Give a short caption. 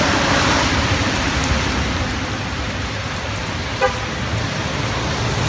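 Traffic on a flooded, wet street.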